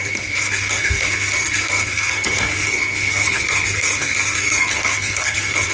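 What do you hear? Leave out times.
Wire whisk stirring thick milk pudding cream in a stainless steel pot: a continuous scraping swish with scattered sharp clinks as the whisk strikes the pot. The cream is being cooked and whisked as it thickens and comes up to a bubble.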